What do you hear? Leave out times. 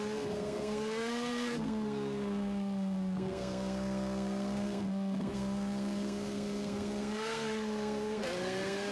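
Yamaha MT-09's inline three-cylinder engine, loud through an Akrapovic carbon exhaust, heard from on board while riding. The revs climb and fall again and again, with sudden drops in pitch as it shifts gear.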